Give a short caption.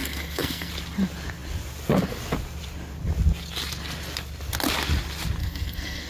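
Bell pepper picking.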